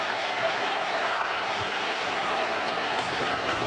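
Arena crowd making a steady din of many voices during live play, with a basketball bouncing on the hardwood court.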